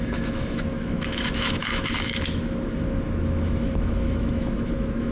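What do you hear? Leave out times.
Small metal star cleats clinking and clicking as they are handled and pushed into a rubber wading-boot sole.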